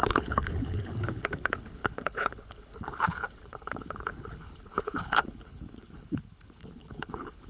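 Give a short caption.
Muffled underwater noise picked up by a submerged camera: irregular clicks, crackles and scraping from water movement and handling against the housing, over a low rumble.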